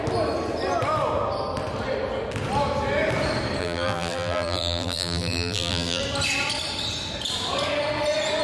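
A basketball being dribbled on a hardwood gym floor, mixed with players' voices, echoing in a large hall.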